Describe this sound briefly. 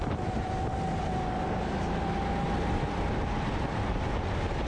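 Racing kart's engine running at speed, with heavy wind noise on the onboard microphone.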